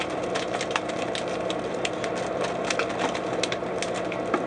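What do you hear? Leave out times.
Steady drone of a purse-seine fishing boat's engine and deck machinery, with scattered sharp clicks and cracks over it.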